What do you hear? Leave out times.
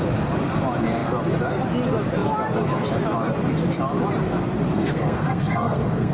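Airbus A380 taking off on its four turbofan engines at takeoff thrust.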